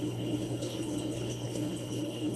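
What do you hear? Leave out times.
Aquarium filter running: a faint steady low hum with light scattered drips and ticks of water.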